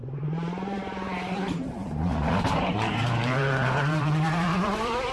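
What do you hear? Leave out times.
Rally car speeding past on a gravel stage, its engine revving up and down sharply through gear changes.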